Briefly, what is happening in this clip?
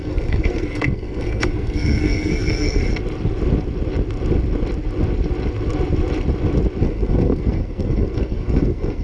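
Wind rushing over an action camera's microphone on a road bike moving with a pack of riders.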